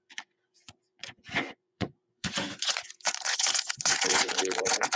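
A few soft clicks, then, from about two and a half seconds in, the foil wrapper of a Topps Chrome trading-card pack crinkling and tearing as it is ripped open by hand.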